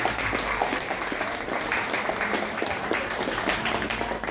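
Audience of seated guests applauding: dense, steady clapping from many hands that begins to thin out near the end.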